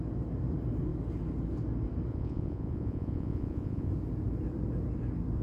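Steady low background rumble without clear events, with a few faint ticks.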